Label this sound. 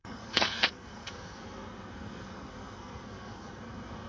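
outdoor ambience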